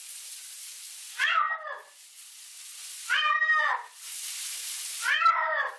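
Bengal cat yowling three times, about two seconds apart, each call rising and falling in pitch, over the steady hiss of running shower water: the cat is upset at being in the shower.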